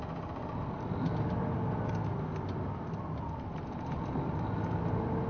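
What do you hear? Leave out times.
Detroit Diesel Series 60 engine of a 2002 MCI D4000 coach running under way, heard from inside the cabin.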